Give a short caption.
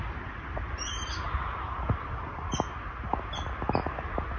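Water rail calling.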